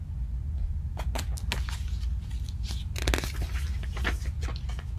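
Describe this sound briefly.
Paper pages of a picture book being handled and turned.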